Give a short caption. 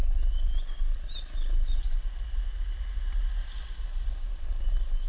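Steady low rumble of a skateboard's wheels rolling over paved road, mixed with wind buffeting an action-camera microphone.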